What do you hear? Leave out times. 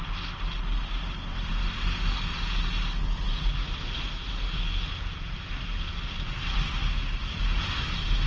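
Motorcycle engine pulling steadily uphill, with the rush of wind over the camera microphone.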